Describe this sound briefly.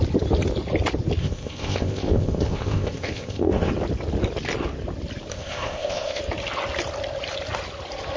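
Hands digging and scooping through soft wet mud: irregular wet squelches and slaps, with water trickling.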